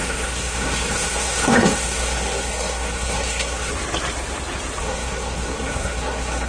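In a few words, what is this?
sizzling sauce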